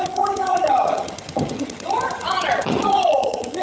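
Actors' stage speech, with two sharp knocks, the louder one near three seconds in.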